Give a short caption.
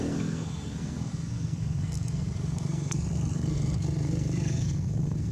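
A road vehicle's engine runs steadily with a low drone.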